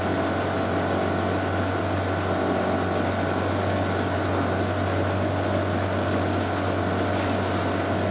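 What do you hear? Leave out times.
Outboard motor of a following motor launch running steadily, a hum with steady tones whose pitch drifts slightly.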